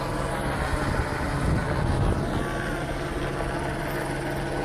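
Police helicopter hovering overhead, a steady drone of rotor and engine.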